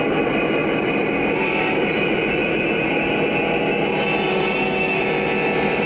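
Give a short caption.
Several Lionel Legacy SD70ACe model diesel locomotives passing with their onboard sound systems playing diesel engine sounds together, a steady, dense engine drone.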